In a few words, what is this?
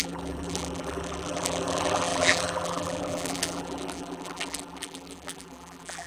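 hose clamp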